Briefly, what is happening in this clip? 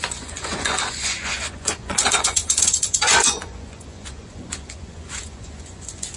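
Hand work on an old Peugeot road bike's components: irregular metallic clicks, clinks and short rattles of parts and tools being handled. The chain and rear derailleur are being worked on.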